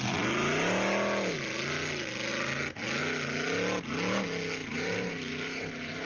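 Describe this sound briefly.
Open-engine flatbottom race boat's engine running hard across the water, its pitch climbing and falling several times as the throttle is worked.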